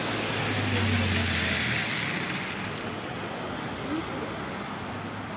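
Traffic on wet asphalt: a car passes, its tyre hiss on the wet road swelling and fading about one and a half seconds in, over a low engine hum.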